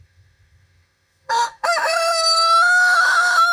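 Rooster crowing once, close by and loud: a short first note about one and a half seconds in, then a long, steady drawn-out call of about two seconds that cuts off just before the end.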